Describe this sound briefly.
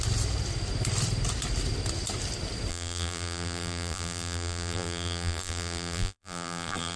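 Scattered sharp clicks and snaps over a quiet outdoor background.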